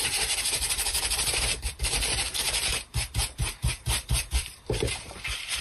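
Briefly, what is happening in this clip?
Flat paintbrush being wiped and dabbed on a paper towel to clean off paint: soft rubbing and scratching of bristles and paper.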